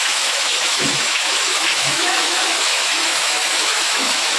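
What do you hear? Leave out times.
Heavy rain pouring down steadily onto wet paving and puddles, an even rushing noise.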